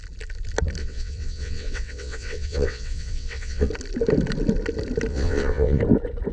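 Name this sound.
water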